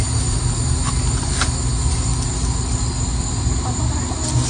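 Steady high insect trilling over a low, even rumble. A short hissing spritz from a hand-held trigger spray bottle comes about one and a half seconds in, and another near the end.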